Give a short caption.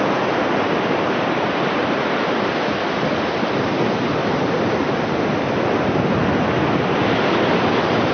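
Ocean surf breaking on a sandy beach.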